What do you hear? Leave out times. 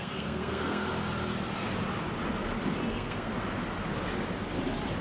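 Street traffic noise: a steady rumble of passing road vehicles.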